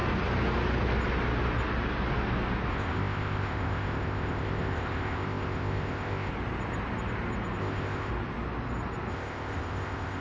VEHCar loud car driving and parking TK SASSMKH8020
A car with a loud exhaust drives through my neighborhood, then parks under my window, revs the engine for a bit then stops. Then starts up again for a bit before turning the car off again.
Microphones: Sennheiser MKH 8020 in SASS
Recorder: Zaxcom Maaxx
automobile, car, city, engine, exhaust, field-recording, loud, outside, start, urban, vehicle, vroom